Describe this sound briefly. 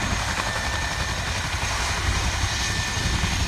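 RAF Chinook twin-rotor helicopter running on the ground with both rotors turning, its two turboshaft engines giving a steady rotor and engine noise with a thin high whine over it.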